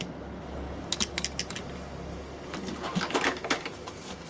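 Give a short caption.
Small sharp clicks and snips of side cutters working at a circuit board, with the board and tools being handled; the clicks come in a few quick clusters.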